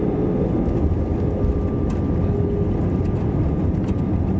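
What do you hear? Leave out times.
Cabin noise of an Airbus A320 landing, heard over the wing: a steady rush of jet engines and airflow on short final.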